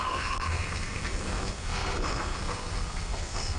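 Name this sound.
birds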